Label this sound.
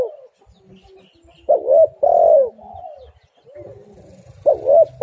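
dove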